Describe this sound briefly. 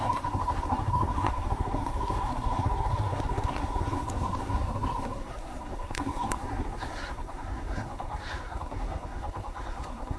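Royal Enfield Himalayan's single-cylinder engine running at low speed as the motorcycle is ridden slowly over rough ground.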